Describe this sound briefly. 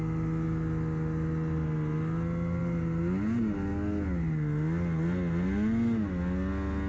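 Snowmobile engine running.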